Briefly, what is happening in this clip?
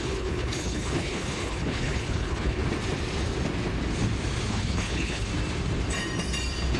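Tank cars of a Norfolk Southern freight train rolling steadily past close by: a continuous heavy rumble of steel wheels on rail, broken by irregular sharp clacks as the wheels cross rail joints.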